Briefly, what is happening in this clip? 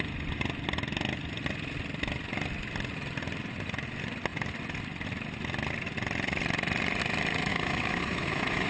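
Racing lawn mower's Briggs & Stratton Vanguard engine running hard at race speed, heard close up from the mower itself, with other racing mowers running nearby.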